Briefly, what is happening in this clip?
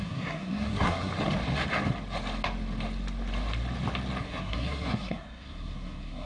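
Jeep Grand Cherokee ZJ's engine running under load and changing revs as it climbs a rock step.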